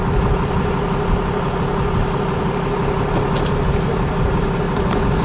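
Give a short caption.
Fish-stocking truck running at idle, a steady hum, with a few sharp knocks and clicks over it.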